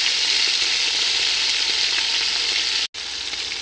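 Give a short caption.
Oil sizzling steadily in a pot as chopped tomato, green chillies, browned onion and whole spices fry, stirred with a wooden spatula.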